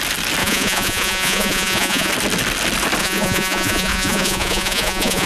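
Torrential thunderstorm rain pelting a car's windshield and roof, heard from inside the cabin as a dense, loud hiss with many sharp taps, and a low rumble about three and a half seconds in.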